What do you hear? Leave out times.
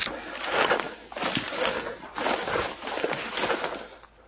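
Footsteps crunching and rustling through dry fallen leaves and brush, coming in uneven bursts with short pauses.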